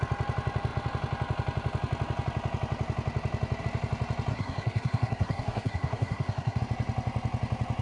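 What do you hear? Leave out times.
Kamco power tiller's single-cylinder diesel engine running steadily with a fast, even chug while its wheels puddle a flooded rice paddy.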